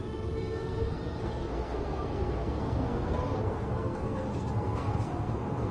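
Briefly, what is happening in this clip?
Tram heard from inside, its electric traction motors whining as it pulls away.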